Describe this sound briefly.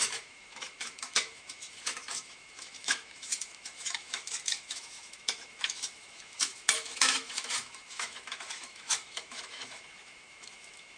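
Irregular clicks, taps and scrapes of a plastic 120 mm PC fan being handled and pushed into place between the aluminium fin towers of a Cooler Master V8 GTS CPU cooler. The handling sounds come thick and fast.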